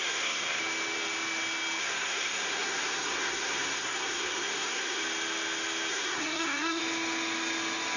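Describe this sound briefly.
Makita router spinning on a Onefinity CNC machine, a steady high hum over the rushing air of the dust collection hose drawing through it.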